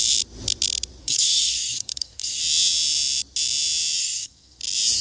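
Male blackish cicada (Cryptotympana atrata) buzzing loudly in a string of harsh bursts, a few short stuttering ones and then several longer ones of about a second each, while held with the female and as it takes off.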